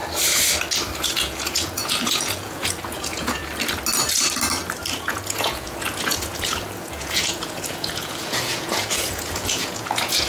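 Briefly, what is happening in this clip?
Table noise while eating: metal chopsticks clicking and scraping against cup-noodle bowls and plastic food trays, again and again.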